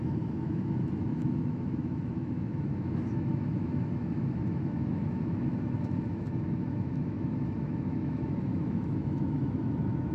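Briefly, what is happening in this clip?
Steady cabin noise of a jet airliner in flight, heard from a window seat over the wing: a dense low rumble of engines and rushing air with a faint steady whine, during the climb after takeoff.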